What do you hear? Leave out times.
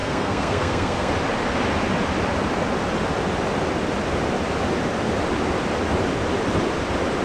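Pistyll Rhaeadr waterfall and the river cascades below it.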